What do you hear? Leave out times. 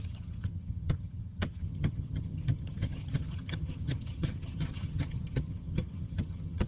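A small hand tool digging into a bank of soil.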